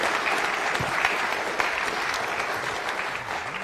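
Audience applause, a dense patter of many hands clapping, thinning out near the end.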